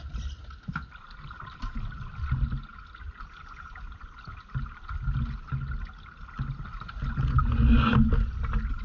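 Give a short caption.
Muffled underwater ambience of a dive: a low rumble of water moving past the camera, with a steady faint whine and scattered knocks.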